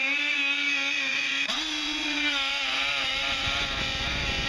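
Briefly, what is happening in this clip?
Dremel Multi-Max MM40 oscillating multi-tool with its wood-cutting blade, plunge-cutting into a block of wood: a steady whine.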